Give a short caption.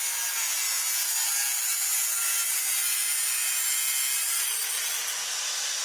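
Electric angle grinder with a thin cutoff wheel running and cutting through sheet metal clamped in a vise.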